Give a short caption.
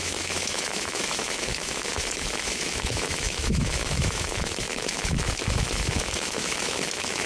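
Steady rain falling on a surface, a continuous hiss with many individual drop hits.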